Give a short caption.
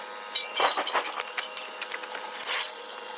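Irregular clinks and knocks of hand tools and loose metal parts as the interior of a Tesla Model 3 is taken apart down to the floor, over a steady background hum.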